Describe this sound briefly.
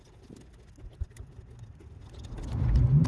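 Scattered metal clinks and clicks as cast turbocharger housings and the cast center exhaust manifold of a Mazda RX-7 sequential twin-turbo setup are handled and bolted together.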